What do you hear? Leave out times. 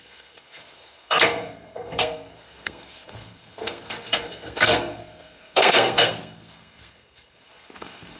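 Clunks and knocks of a plastic container and metal parts being handled under a tractor's fuel tank.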